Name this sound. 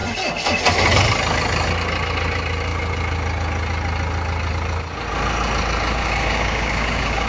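diesel engine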